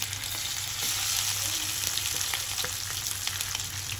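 Masala-coated chicken drumsticks frying in hot oil in a pan: a steady sizzle with small crackles and pops, growing louder about a second in.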